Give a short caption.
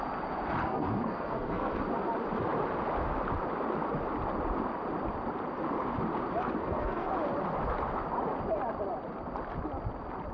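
River water rushing and gurgling around a bamboo raft as it is poled through choppy water, with wind on the microphone.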